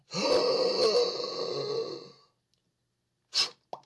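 A loud, drawn-out laugh of about two seconds from a man's voice, with a short sharp burst of sound near the end.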